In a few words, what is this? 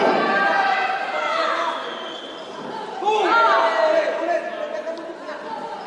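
voices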